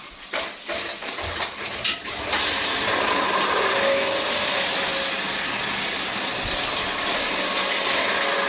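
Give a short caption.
Irregular knocks and clicks as the plastic multiport valve on a fibreglass water-filter vessel is handled.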